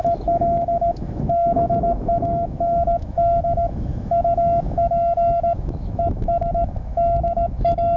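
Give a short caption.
Morse code (CW) from a portable ham radio transceiver: a single steady tone keyed on and off in dots and dashes, over a constant low rumbling noise.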